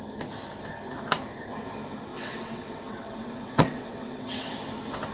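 A few sharp clicks, the loudest about four seconds in, with light rustling, as a small lever microswitch and metal multimeter probe tips are handled. The multimeter's continuity beeper stays silent.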